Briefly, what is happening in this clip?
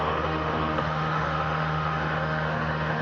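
Cessna 172Q Cutlass's four-cylinder engine and propeller droning steadily in flight, heard inside the cabin.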